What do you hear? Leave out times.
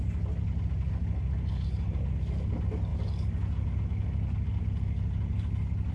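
Diesel engines of a Kubota mini excavator and a Wacker Neuson site dumper running steadily close by.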